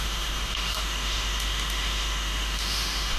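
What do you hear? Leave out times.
Scattered small sharp clicks and ticks of a precision screwdriver working tiny screws into an iPhone 4S's metal frame, a few at irregular intervals, over a faint steady high-pitched whine.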